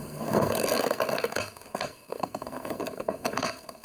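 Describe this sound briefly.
Clear plastic packaging insert being handled and pulled away from a vinyl figure: irregular clicks, crinkles and scratchy rustles.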